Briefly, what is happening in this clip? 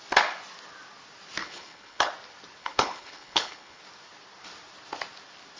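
Wooden-mounted rubber stamps being picked up and stacked by hand, clacking against one another in a string of sharp knocks.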